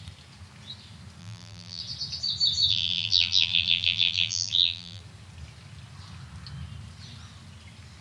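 A songbird sings one quick phrase of rapid repeated notes, about three seconds long, starting about one and a half seconds in and ending in a short flourish. A few faint chirps sound before and after it, over a low steady background rumble.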